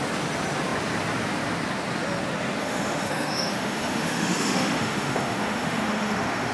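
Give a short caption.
Steady city street traffic noise, with cars and taxis running past at a busy intersection.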